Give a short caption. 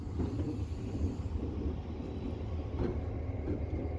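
Pakistan Railways GMU-30R diesel-electric locomotive drawing a passenger train into the platform and rolling past, its engine a steady low rumble under the noise of the wheels on the rails.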